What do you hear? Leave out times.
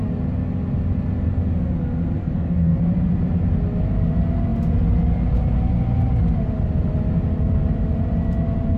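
Scania K270UB bus heard from inside the passenger saloon while under way: the rear-mounted five-cylinder diesel and drivetrain run over road noise.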